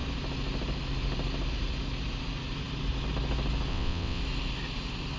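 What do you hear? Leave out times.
Helicopter in level cruise heard from inside the cabin: engine and rotor running steadily, a strong low hum under an even hiss.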